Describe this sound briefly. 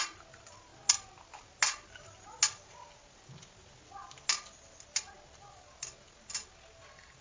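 Shell of a boiled egg being cracked and picked off by hand.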